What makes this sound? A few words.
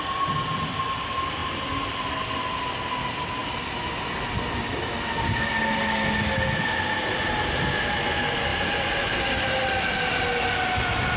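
electric train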